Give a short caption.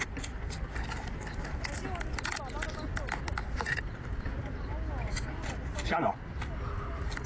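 Cooked lobster and crayfish shells being cracked and peeled apart by hand, with chewing, as a string of small crackles and clicks over a steady low rumble.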